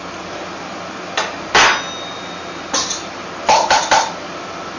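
Kitchen utensils knocking and clinking, about six sharp knocks; the one near two seconds in is the loudest and rings briefly. These are the sounds of dry ingredients for a cake batter being measured out.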